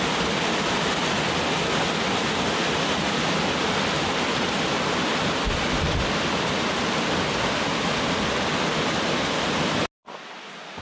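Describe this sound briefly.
Steady, even rush of cascading water from a mountain creek or waterfall.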